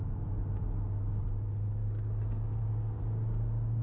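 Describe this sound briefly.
Cupra Formentor 310's turbocharged four-cylinder engine pulling hard at speed, mixed with tyre and road noise, heard from inside the cabin.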